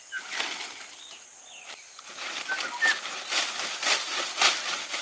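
Freshly cut cinnamon stems and leaves rustling and scraping as they are handled and gathered into a bundle, in irregular strokes that come thicker after about two seconds. A faint steady high insect buzz runs underneath.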